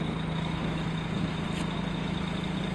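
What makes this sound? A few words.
truck engine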